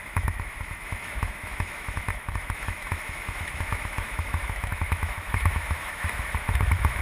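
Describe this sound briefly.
Wind buffeting the microphone of a camera on a moving bicycle, with a steady hiss of tyres rolling on asphalt.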